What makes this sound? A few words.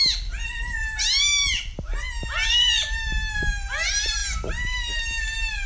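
cat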